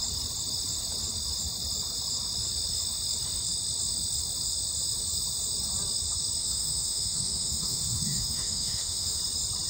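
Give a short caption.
Steady, high chorus of crickets in a late-summer meadow, several trills at different pitches layered together.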